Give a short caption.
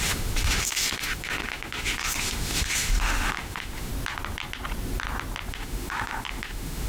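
Long acrylic nails tapping and scratching on a cardboard eyeshadow palette box: a quick, continuous run of small clicks.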